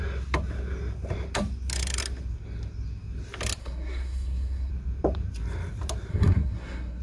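Scattered metal clicks and taps of a hand tool on a Gold Wing GL1800's Nissin front brake caliper as the brake pad retaining bolt is snugged up, with one heavier knock near the end over a low steady rumble.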